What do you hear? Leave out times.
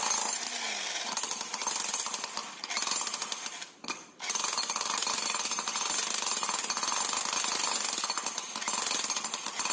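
Dong Chang PH65H 16 kg electric demolition hammer running, its chisel bit hammering continuously into a masonry block and breaking it into pieces.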